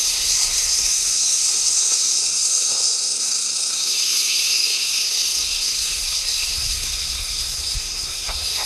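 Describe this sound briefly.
Tropical forest insect chorus, a dense steady high-pitched hiss that shifts in tone a couple of times.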